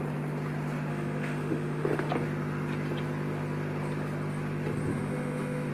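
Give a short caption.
Steady electrical hum made of several even tones, with a few soft knocks and rustles from Bengal kittens playing in loose backdrop fabric.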